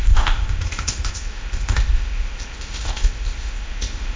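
Typing on a computer keyboard: irregular key clicks, a few a second, over a low steady hum.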